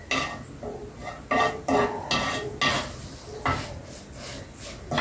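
A cooking utensil knocking and scraping against a pan about seven times while noodles are stirred, each knock leaving a brief ring.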